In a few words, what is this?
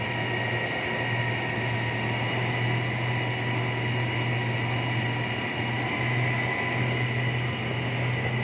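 outboard motor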